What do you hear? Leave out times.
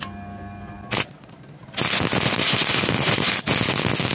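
Stick-welding arc with an E6013 rod at 70 amps. A few sharp ticks as the rod tip is scratched on the steel to strike the arc.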